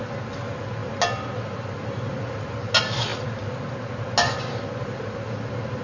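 Spatula stirring vegetables simmering in coconut milk in a frying pan, striking the pan three times with sharp, briefly ringing clinks about a second and a half apart, over a steady low hiss.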